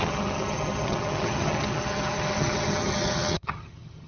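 DJI Mavic Pro quadcopter drone in flight, its propellers giving a steady buzzing hum with a high whine above it. The sound cuts off abruptly near the end.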